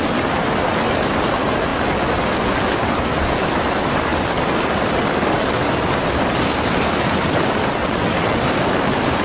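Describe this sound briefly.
Steady rain falling, an even hiss with no breaks or separate drops standing out.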